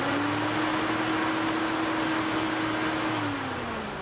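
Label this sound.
truck engine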